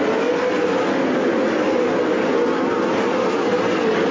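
410 sprint cars racing on a dirt oval: their 410-cubic-inch V8 engines make a steady drone whose pitch wavers slightly as the cars go around the track.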